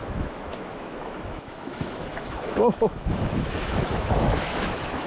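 Steady rush of river water with wind buffeting the microphone. About two and a half seconds in, a short, loud voiced exclamation cuts through.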